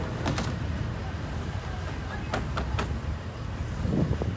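Steady low rumble of road traffic and outdoor wind noise, broken by a few sharp knocks about half a second in and again around two and a half and three seconds in; voices come in near the end.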